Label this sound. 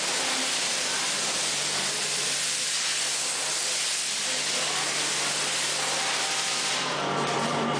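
compressed air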